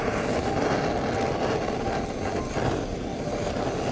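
Handheld butane torch on a cassette gas canister, burning with a steady rushing hiss of flame while it sears and melts the cheese on a burger patty.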